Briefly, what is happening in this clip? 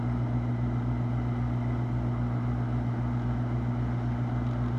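Hot air rework station blowing a steady stream of hot air onto a graphics card's power-connector solder joints to desolder them: a constant airflow hiss over a low, even hum.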